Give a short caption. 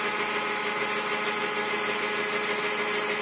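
Homemade CNC machine milling a wooden blank into a sphere: the spindle spins a 6 mm two-flute flat-end mill against the rotating wood, a steady whine of several tones over an even cutting hiss.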